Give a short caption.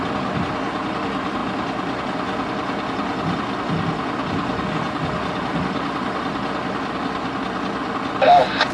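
Freight train of tank cars rolling past: steady noise of steel wheels running over the rails.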